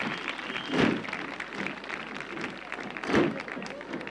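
Audience applauding, a dense patter of clapping, with two louder bursts of sound standing out, about a second in and near the end.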